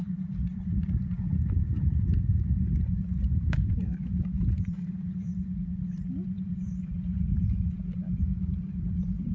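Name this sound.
engine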